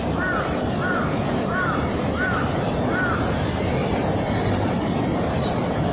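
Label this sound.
crow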